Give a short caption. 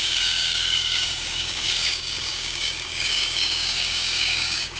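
Electric scroll saw running, its reverse-tooth blade cutting fretwork through thin wood: a steady motor hum under the blade's fast chatter.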